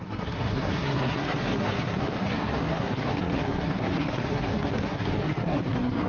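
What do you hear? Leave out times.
Steady rush of wind over the camera microphone, with road noise, on a BMW F700GS motorcycle riding at speed along a twisty road.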